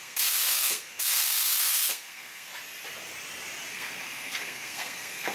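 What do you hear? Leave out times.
Compressed-air gravity-feed paint spray gun spraying in repeated trigger-pull bursts of hiss, about twenty in all.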